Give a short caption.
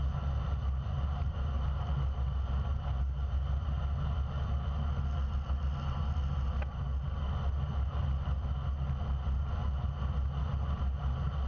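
Steady, loud wind roar over a bike-mounted action camera's microphone, with road-bike tyres rolling fast on asphalt.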